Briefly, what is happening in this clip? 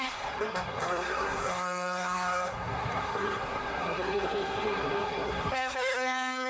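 Parading semi-trucks sounding their air horns in long held chords, several horns overlapping.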